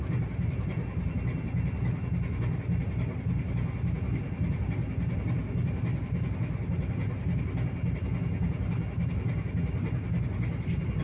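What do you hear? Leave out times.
A cargo ship's diesel engine running steadily under way: a deep, even, fast throb.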